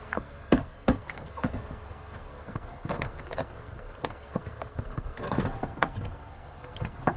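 Hard plastic sliding-door trim panel being worked upward and off the door: irregular clicks, knocks and rubbing of plastic against the door, with a sharp knock about half a second in and another near the end.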